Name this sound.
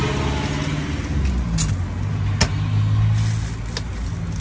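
traffic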